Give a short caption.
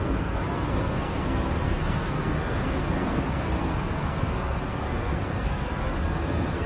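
Steady outdoor background noise of a large railway yard and surrounding traffic, with no single event standing out.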